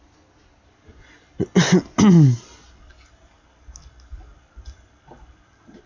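A person makes two short vocal sounds in quick succession, the second sliding down in pitch, like a cough or throat noise. A few faint clicks follow.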